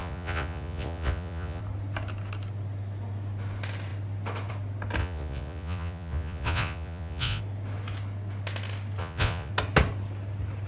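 Small screwdriver working tiny screws out of a laptop's plastic case: irregular light clicks and ticks of metal on plastic, a few louder ones near the end, over a steady low hum.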